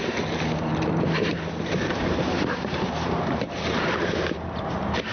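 Plastic trash bags crinkling and rustling as a reach grabber pokes and pulls through them, with scattered clicks and knocks of the grabber against things in the dumpster.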